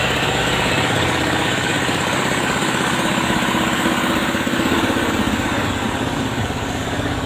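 A large stacked carnival loudspeaker system playing very loud bass, heavily distorted and clipped, heard as a steady, fast-throbbing drone. The pattern of the throb shifts about four and a half seconds in.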